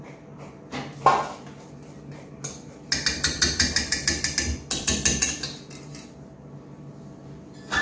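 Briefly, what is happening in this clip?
Kitchen clatter of a metal baking pan and a steel mixing bowl being handled on a stone countertop.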